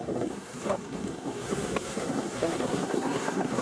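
Wind buffeting a motorbike rider's phone microphone on the move, with the rider's vehicle engine running underneath.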